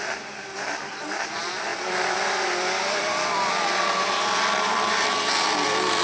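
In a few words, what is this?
race car engines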